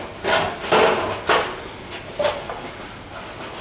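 A handful of knocks and scrapes from a steel Jaguar E-type door frame being handled and shifted on a workbench, the loudest about a second in, then fainter ones.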